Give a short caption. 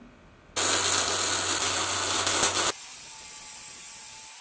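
Cut-together workshop sounds.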